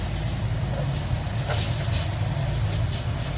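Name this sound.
hand tools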